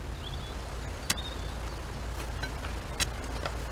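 Outdoor ambience with a steady low rumble, a couple of short faint chirps in the first second or so, and three sharp knocks spread through it, like tools striking rock at a work site.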